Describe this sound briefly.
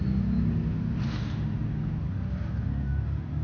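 Steady low rumble of street traffic.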